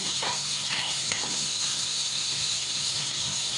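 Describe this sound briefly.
Sliced onion, capsicum and grated carrot sizzling steadily in hot oil in a pan, with a spatula stirring and scraping them around.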